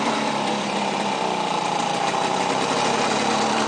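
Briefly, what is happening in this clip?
Lawn-Boy 5247 mower's two-stroke engine running while mowing grass.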